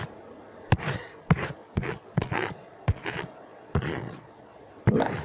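A run of about eight sharp taps or knocks, irregularly spaced, each trailing off into a brief scraping rustle.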